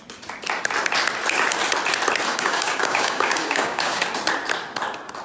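A small audience applauding, with individual claps standing out. The applause builds within the first second and dies away near the end.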